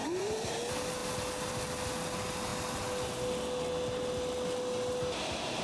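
Motor of a HIKO Multi Archer 4-in-1 pressure washer and wet-dry vacuum switched on in vacuum mode: a whine rising in pitch over about a second as it spins up, then holding steady. About five seconds in, the steady whine stops and a hissier running sound takes over.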